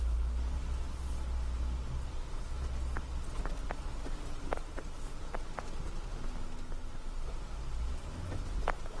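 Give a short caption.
Jeep crawling up a rocky dirt trail in four-wheel-drive low range: a steady low engine and drivetrain rumble.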